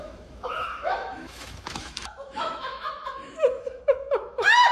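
A man laughing in short, breathy bursts, loudest near the end, with a couple of short knocks about two seconds in.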